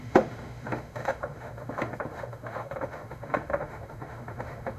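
Phillips screwdriver turning a screw into a plastic battery case lid: a run of small, irregular clicks and scrapes, with a sharper click about half a second in, thinning out toward the end.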